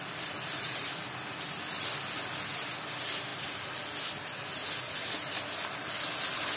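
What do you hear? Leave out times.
Chilli, shallot and herb paste frying in oil in a wok, a steady sizzle.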